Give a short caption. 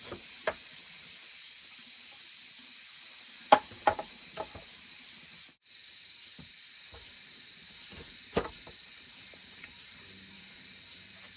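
Steady high-pitched chorus of crickets or similar insects, with scattered sharp knocks and taps from bamboo being worked.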